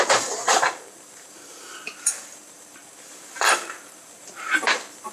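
Small hard objects being handled and set down on a desk: a handful of separate sharp clinks and knocks, the loudest a little past halfway through.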